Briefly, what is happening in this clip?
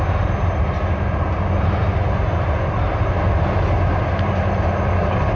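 Mount Washington Cog Railway locomotive and coach approaching, a steady rumble growing louder.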